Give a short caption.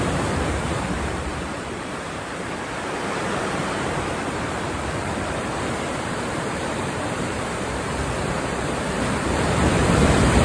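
Ocean surf washing into a sea cave: a continuous rushing of water.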